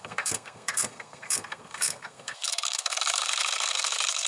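Ratchet wrench with a 13 mm socket clicking while the upper control arm bolts of a Tesla Model 3's front suspension are tightened: separate clicks at first, then a fast, continuous run of clicks from a little past halfway.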